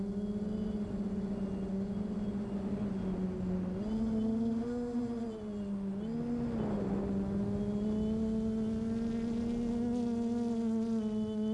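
Quadcopter's electric motors and propellers humming steadily as heard from the onboard camera, the pitch rising and dipping briefly with throttle changes about three and a half and five and a half seconds in. A short rush of wind noise about six and a half seconds in.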